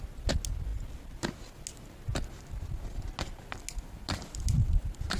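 A pickaxe striking hard, stony ground while digging a pit, about one strike a second, each a sharp thud. Lighter clicks of loosened earth and stones come between the blows.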